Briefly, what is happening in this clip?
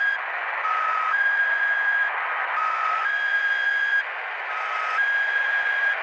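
The Squeaky Wheel (S32) shortwave channel marker received in upper sideband on a Grundig YB 500 portable radio.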